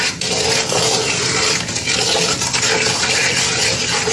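A wooden spatula stirring and scraping a thick paste of roasting wheat flour, ghee and sugar around a metal pan, in repeated strokes.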